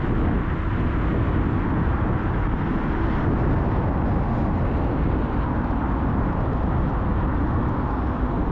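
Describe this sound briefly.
Steady wind rush and road noise from a Dualtron Thunder 3 electric scooter ridden at speed, around 60 km/h, with the wind rumbling unevenly on the microphone.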